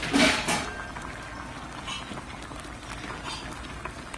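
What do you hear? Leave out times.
A pot of spicy Korean stew boiling on a portable gas burner: a steady bubbling hiss.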